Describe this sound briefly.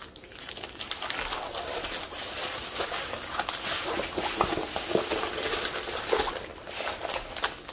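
Plastic wrapping crinkling as it is pulled off a rolled diamond-painting canvas, and the canvas rustling as it is unrolled and smoothed flat by hand.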